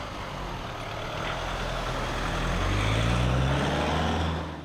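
A motor vehicle's engine pulling away close by, rising in pitch and getting louder over the last few seconds, then cut off suddenly near the end.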